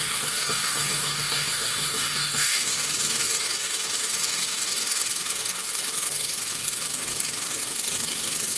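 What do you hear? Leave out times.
Stuart No.1 single-cylinder model steam engine running on compressed air: a steady hiss of exhausting air with the rattle of its moving parts.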